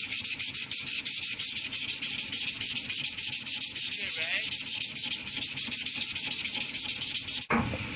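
Abrasive cloth rubbed shoeshine-style around a steel electric-motor shaft in rapid, even strokes of about five a second, scouring rust off the shaft. It stops abruptly near the end, leaving a low steady rumble.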